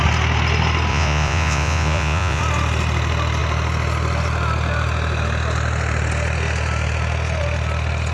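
Tractor engine running steadily as it pulls a rotary tiller through the soil: a constant low drone that grows slightly fainter.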